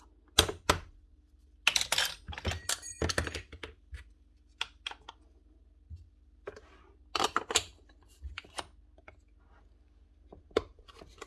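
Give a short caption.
Scattered sharp clicks, clinks and knocks of hand tools and metal parts being handled on a workbench while the Bosch GBH 8-45 D hammer is reassembled.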